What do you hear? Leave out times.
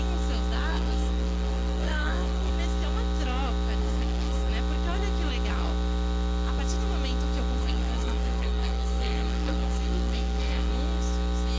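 Loud, steady electrical mains hum with a ladder of higher buzzing overtones, unchanging throughout. A voice talks faintly underneath.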